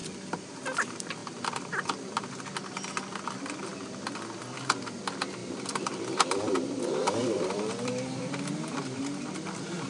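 Quick, irregular clicks and taps from a screwdriver working the plastic screw-type clips and screws of a car's front wheel-arch liner, sped up. From about halfway through, a wavering pitched sound that rises and falls runs beneath the clicks.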